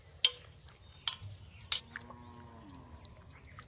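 A fish caught in a gill net flapping at the water's surface, giving three sharp slaps about two-thirds of a second apart.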